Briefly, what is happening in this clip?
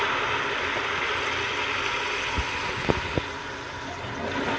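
Frying onion paste and ghee in a metal pressure cooker hissing and sizzling hard as the little water just added boils off into steam, the hiss slowly dying down. A wooden spoon stirs and knocks against the pot a few times.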